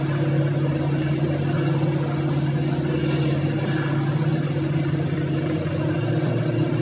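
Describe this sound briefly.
Wheel loader's diesel engine running steadily at a constant pitch.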